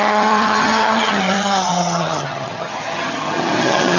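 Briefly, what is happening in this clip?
Autocross race cars' engines revving hard on a dirt track, the pitch climbing and dropping over and over through gear changes and corners.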